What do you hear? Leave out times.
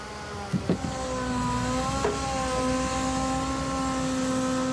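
Truck-mounted timber crane working.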